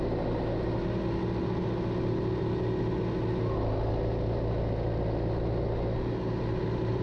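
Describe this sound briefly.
Four-cylinder John Deere tractor engine running steadily at an even speed while pulling a cultivator through the soil.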